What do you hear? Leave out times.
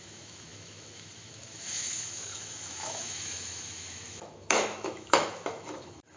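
A metal spoon scraping and knocking against a metal kadai while stirring frying tomato masala, over a low steady sizzle.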